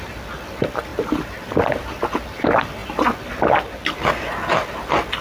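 Close-miked mouth sounds of eating and drinking: gulps of water swallowed about once a second, then quicker, smaller bites and chewing of fried tempe in sambal near the end.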